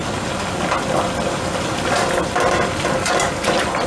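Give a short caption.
A spatula stirring raisins in a stainless steel pot of boiling, nearly reduced sugar syrup. The syrup keeps up a steady sizzling bubble, broken by irregular scrapes and clicks of the spatula against the pan.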